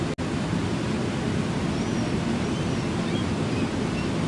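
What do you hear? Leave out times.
Steady roar of Brooks Falls, river water pouring over the falls and churning below.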